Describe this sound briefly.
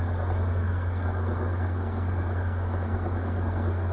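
Single-engine light aircraft's piston engine and propeller running steadily in flight, a constant low drone.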